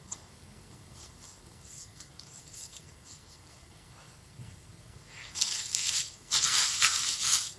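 Plastic cling film crinkling and rustling as it is spread and pressed over balls of dough, in several loud bursts over the last four seconds, after a few faint taps of the dough being handled.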